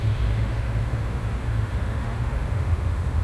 Dresdener Str. / Sebastianstr. - Luisengärten
overgrown garden between houses, seems that there are still remains of the former Berlin Wall, which used to run along this place